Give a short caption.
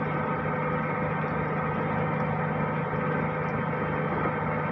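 Steady drone of the squid-fishing boat's engine running at a constant speed.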